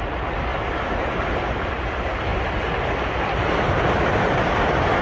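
Surf washing onto a beach, a steady rush that swells louder about three and a half seconds in, with wind rumbling on the microphone.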